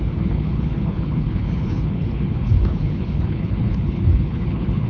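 Cabin noise of an Airbus A320-200 taxiing: a steady low rumble of the jet engines at taxi power and the wheels rolling on the taxiway, with a couple of slightly louder low bumps.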